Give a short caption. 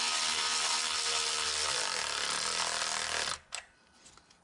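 Handheld power tool run in three bursts.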